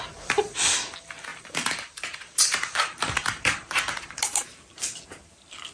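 A dog's claws clicking and scratching on the floor as it moves about: an irregular run of short taps, with two sharp, louder clicks about four and a half seconds in.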